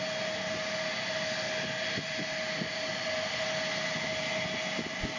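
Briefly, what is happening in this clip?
Avro RJ100's four Lycoming LF507 turbofan engines running at low taxi power as the airliner rolls past.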